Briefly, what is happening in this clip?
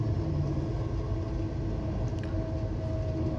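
Car engine running with a steady low hum, heard from inside the cabin.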